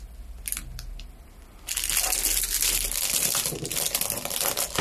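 Thin plastic film crinkling as hands handle and unwrap a shrink-wrapped clear plastic storage box. It starts about two seconds in, after a few faint clicks.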